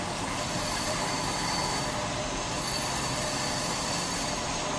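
Steady hum of running machinery with a thin high whine on top; the whine drops out briefly about two seconds in and again near the end.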